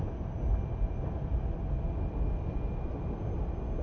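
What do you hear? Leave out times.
Running sound of a Hankyu 8000 series electric train with Toshiba GTO-VVVF traction control: a steady rumble of wheels on rail with a few knocks.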